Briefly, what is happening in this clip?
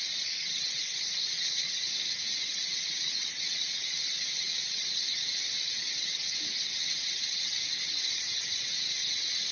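A steady, unbroken chorus of insects.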